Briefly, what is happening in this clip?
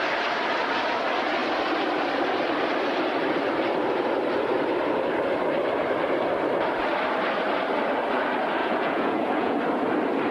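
Steady rushing jet noise from a formation of PZL TS-11 Iskra jet trainers flying overhead, even in loudness throughout.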